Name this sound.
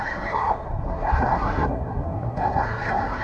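fishing reel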